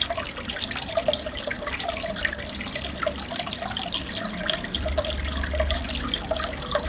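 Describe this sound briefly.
Aquarium water trickling and splashing steadily, a dense patter of small drips and bubbles with a faint steady hum underneath, as from the tank's filter circulating the water.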